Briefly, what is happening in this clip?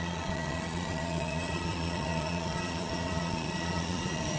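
Jet aircraft noise on an airport ramp.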